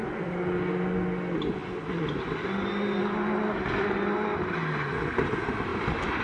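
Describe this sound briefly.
Mitsubishi Mirage R5 prototype rally car's engine driven hard on a gravel stage, the revs climbing in repeated sweeps with quick upshifts and sharp cracks at each gear change.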